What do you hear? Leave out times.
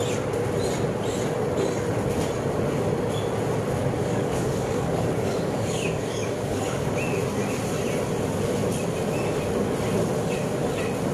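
Gas burner under a large scalding pot, fed from an LPG tank, running with a steady rushing noise and a faint hum, with a few faint knocks.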